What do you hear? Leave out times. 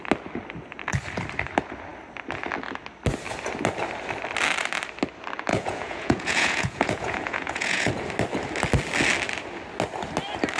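Consumer aerial fireworks going off: many sharp bangs at irregular intervals over continuous crackling, as shells rise and burst overhead and across the neighbourhood.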